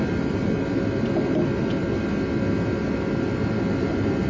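Steady mechanical drone in the background with a few light metallic clicks in the first second and a half, as a hand wrench is worked onto a transmission bell-housing bolt.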